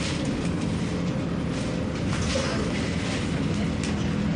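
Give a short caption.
Alexander Dennis Enviro300 single-deck bus under way, heard from inside the passenger saloon.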